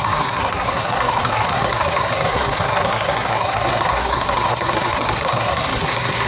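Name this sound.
truck engine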